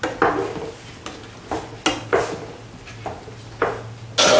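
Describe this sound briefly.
A cooking utensil scraping and knocking against a pan as chopped bottle gourd is stirred and turned over.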